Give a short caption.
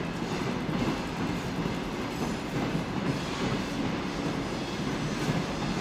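Freight train of loaded container flatcars rolling past, with a steady rumble and the wheels clattering over the rails.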